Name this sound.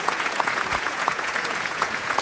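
crowd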